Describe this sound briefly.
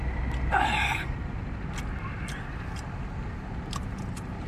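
Mukbang eating sounds: a man chewing and slurping sauce-coated octopus and seafood, with wet clicks and smacks, over a steady low rumble.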